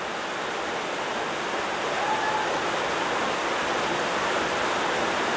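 Steady rushing noise of flowing water, growing slightly louder.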